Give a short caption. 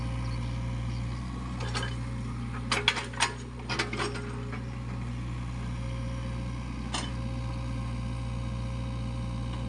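SANY SY55C mini excavator's diesel engine running steadily while it digs wet mud, with scattered sharp metallic clanks and knocks from the working arm and bucket, coming in small clusters a few times.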